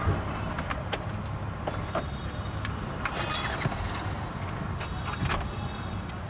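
Scattered clicks and clinks of a wrench and plastic pillar trim being worked on inside a car, over a steady low rumble.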